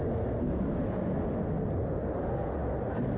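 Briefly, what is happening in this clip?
Steady low rumbling background noise of an ice hockey rink, with no single distinct event standing out.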